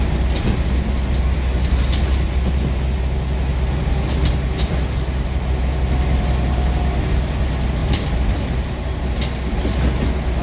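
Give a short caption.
Scania East Lancs Esteem single-deck bus on the move: a steady, heavy low engine and road rumble with a steady drone, and frequent short clicks and rattles.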